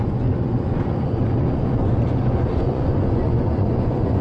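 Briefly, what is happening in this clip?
Airbus A350-900 cabin noise in cruise: a steady low rumble and rush of air.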